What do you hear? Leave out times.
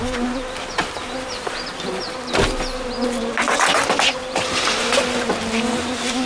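A flying insect buzzing with a hum that wavers and comes and goes.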